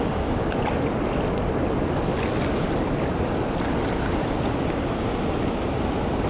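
Steady rush of water pouring over a concrete spillway and churning in the pool below, with a few faint clicks.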